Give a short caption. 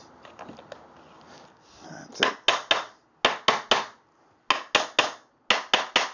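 Hammer blows on the timber parts of a wooden foot stool, knocking its joints together during assembly.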